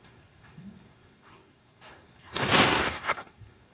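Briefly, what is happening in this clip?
Hands handling flatbread and dishes on a metal tray.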